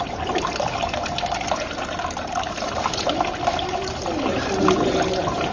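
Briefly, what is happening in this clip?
Tap water running steadily into a steel sink.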